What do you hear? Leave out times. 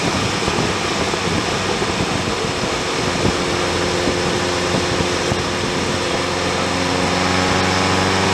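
Motorcycle engine running at cruising speed.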